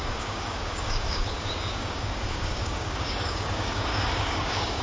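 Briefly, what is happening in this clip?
Distant Class 33 diesel locomotive approaching, its Sulzer eight-cylinder engine a steady low rumble, with small birds chirping over it.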